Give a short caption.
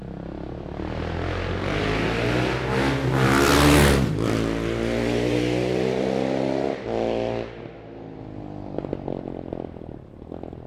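Husqvarna SMR 511 single-cylinder supermoto with an Akrapovic full titanium exhaust passing at speed.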